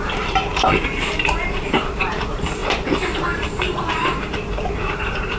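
A person biting into and chewing a chicken drumstick, with a few light clicks about a half, one and a half and two and a half seconds in.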